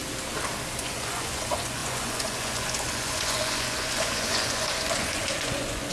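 Sliced onions sizzling in olive oil in a frying pan: a steady crackle with scattered small pops.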